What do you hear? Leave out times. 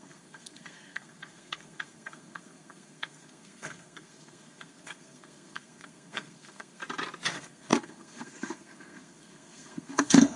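Light clicks and knocks of the water supply line's coupling nut being unscrewed by hand from the fill valve shank under a toilet tank.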